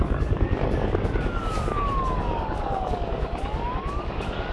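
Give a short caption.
Helicopter rotor chopping with a rapid, even beat.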